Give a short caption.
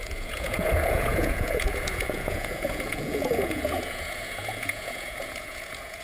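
Water sounds heard through an action camera as it goes under the sea.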